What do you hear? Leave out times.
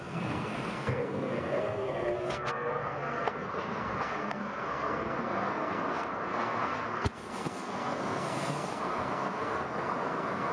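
Water rushing and churning through the channel of a river rapids raft ride, heard from aboard the raft as a loud, steady wash.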